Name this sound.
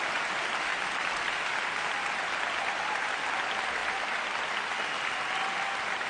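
applause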